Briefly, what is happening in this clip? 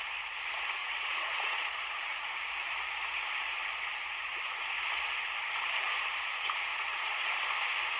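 Sea waves washing against a rocky shore: a steady rushing hiss with only gentle swells in loudness.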